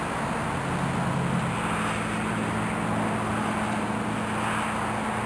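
A vehicle engine running steadily: a low, even hum over a constant hiss of outdoor noise.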